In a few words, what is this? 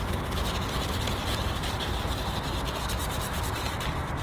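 scrubbing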